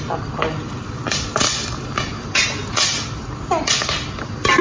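Popcorn kernels starting to pop in a covered pot on the stove: sharp, irregular pops, roughly two a second. Near the end comes a louder knock with a ringing tail, as the metal lid is moved.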